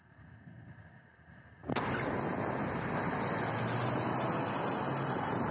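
Rush of wind and traffic noise on the microphone from a moving car. It cuts in suddenly about two seconds in, after a quieter start, and stays loud and steady.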